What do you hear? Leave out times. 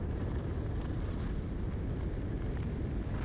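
Heavy wind buffeting on the microphone of a camera carried by a skier going fast downhill, a constant low rumble.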